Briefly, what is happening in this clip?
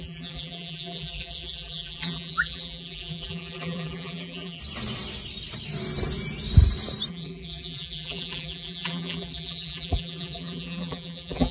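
Canary chicks begging in the nest, a continuous high, rapid cheeping while the hen feeds them. A few sharp knocks break in.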